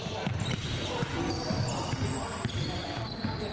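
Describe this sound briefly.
A basketball dribbling and bouncing on a hardwood gym floor among players' indistinct shouts and calls, in an echoing gymnasium.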